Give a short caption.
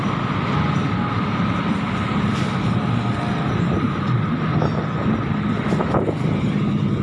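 Motor scooter engine heard from on board, running steadily at low road speed, with the hum of other scooters and traffic close around it.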